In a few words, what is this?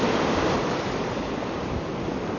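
ocean surf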